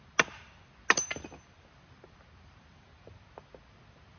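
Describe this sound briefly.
Firewood being chopped into smaller pieces for a campfire with a hand tool.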